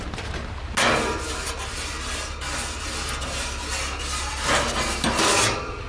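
Grill brush scrubbing back and forth over the metal grates of a hot barbecue. The steady scraping starts sharply about half a second in and grows a little louder near the end. It is the grill being cleaned while hot so food won't stick.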